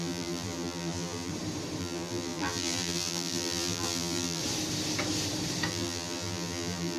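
Minced garlic sizzling in hot oil in a nonstick pan. About two and a half seconds in, a wooden spatula starts stirring it, the sizzle grows louder, and the spatula taps lightly on the pan a few times. A steady low hum runs underneath.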